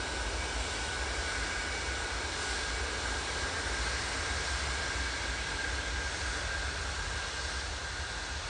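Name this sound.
jet engine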